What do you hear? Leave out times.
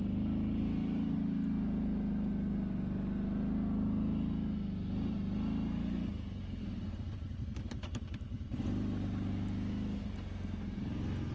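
Kawasaki Brute Force 650i ATV's V-twin engine running under load while plowing snow.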